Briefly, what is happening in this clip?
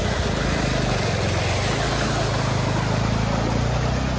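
Motorcycle engine running as the bike is ridden along a rough trail.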